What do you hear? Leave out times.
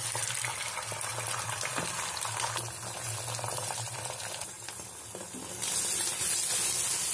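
Beaten egg poured into hot mustard oil in a non-stick frying pan, sizzling as it fries.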